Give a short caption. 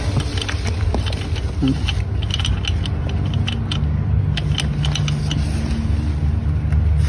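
Scattered metal clicks and clinks from the steel handle clamp of an exothermic-welding mold as it is worked and opened after the weld.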